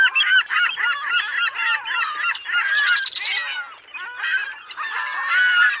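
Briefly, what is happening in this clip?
A flock of gulls calling, many harsh squawking calls overlapping densely.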